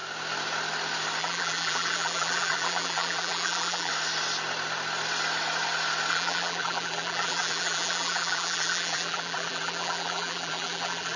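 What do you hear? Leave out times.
Belt grinder running while a hardened stainless steel knife blade is pressed flat against the belt, grinding the heat-treat discolouration off its flats; the grinding hiss over the motor hum swells and drops as the blade is pressed on and lifted.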